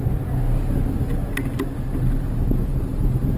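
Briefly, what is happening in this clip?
Ride-along sound of a bicycle on city streets: a steady low rumble of tyres and road vibration, broken by a few sharp knocks from bumps.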